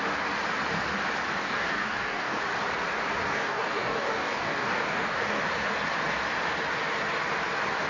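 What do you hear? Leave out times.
Several Lionel O-gauge electric toy trains running at once on three-rail track: a steady whir of electric motors and the rolling clatter of metal wheels on the rails.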